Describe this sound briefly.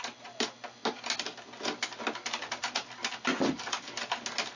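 Screwdriver and small metal screws clicking and rattling against the metal case of a suitcase-style EPROM programmer as its four case screws are taken out.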